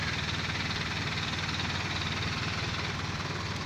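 A boom truck's engine idling steadily, with a rapid, even low pulsing.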